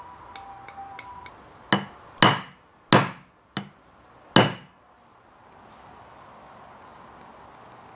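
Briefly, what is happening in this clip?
Steel plane blade parts knocking together as they are handled.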